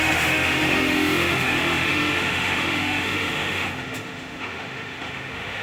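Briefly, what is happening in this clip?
Yanmar EF514 tractor's diesel engine running steadily as the tractor works loose dirt with a disc harrow.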